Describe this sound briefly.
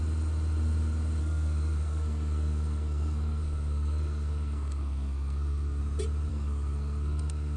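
Honda CB400 Super Four's inline-four engine under way, running at a steady pitch.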